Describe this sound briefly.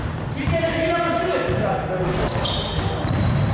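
Pickup basketball game on a hardwood court in a large gym: a basketball bouncing, sneakers squeaking in short high chirps, and players' voices throughout.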